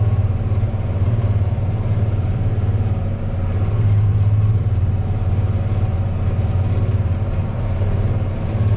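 Tractor engine and pull-type forage harvester running steadily under load, heard from inside the tractor cab as a loud, even low drone while the pickup gathers and chops a swath of green barley. The sound changes abruptly just before the end.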